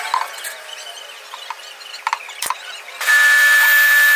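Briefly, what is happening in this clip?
Pneumatic upholstery staple gun firing staples through fabric into a chair frame.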